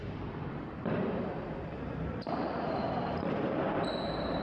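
A ball thudding on the hard floor of an indoor sports court about four times, each knock echoing around the large hall.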